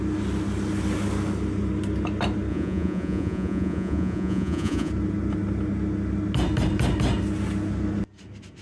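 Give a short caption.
A person whistling a tune.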